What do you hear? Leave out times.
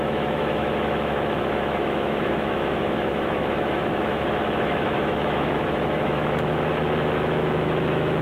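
Loaded Peterbilt log truck's diesel engine running through loud exhaust pipes on a steep downhill grade, a steady drone whose pitch shifts slightly a few times.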